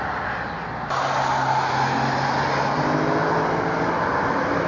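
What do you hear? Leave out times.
Cars driven hard past one after another, their engines revving and rising and falling in pitch through gear changes and lifts.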